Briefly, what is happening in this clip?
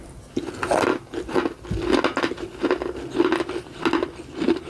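Close-up crunching and chewing of dry clay: pieces of a miniature clay pot are bitten off and chewed.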